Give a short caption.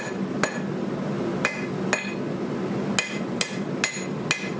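Hand hammer striking a red-hot bar of 1095 high-carbon steel on an anvil, forging a knife blade.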